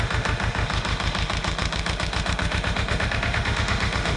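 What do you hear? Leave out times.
Same tractor's diesel engine running steadily, an even, rapid chug with no change in speed.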